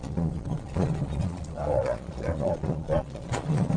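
Husky sled dogs barking and yipping in a quick run of short calls starting about two seconds in, over a steady low rumble from the sled moving along the gravel trail.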